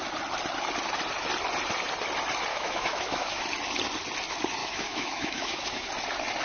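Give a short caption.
Water gushing out of a motor-fed irrigation pipe onto grass and running off into field channels: a steady rush of splashing, flowing water.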